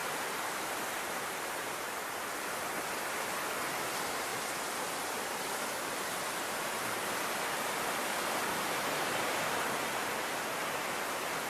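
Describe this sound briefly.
Small surf on a flat sandy beach.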